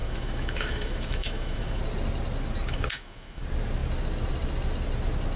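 Metal clicks of a Wenger Pocket Grip multi-tool being folded shut and locked: three sharp clicks, the loudest a little past halfway, with faint handling in between.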